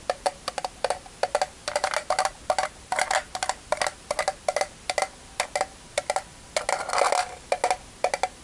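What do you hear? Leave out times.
Sakuma Drops hard candies rattling inside their metal tin as it is tilted and shaken: quick runs of clicks and clatter.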